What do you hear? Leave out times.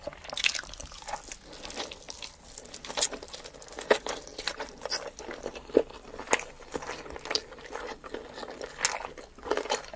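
Close-miked eating sounds from a mouthful of chicken biryani eaten by hand: chewing and biting with a dense run of small wet clicks, smacks and crackles.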